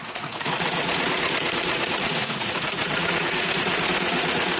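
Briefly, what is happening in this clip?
High-speed brush tufting machine punching bristle tufts into plastic brush bodies.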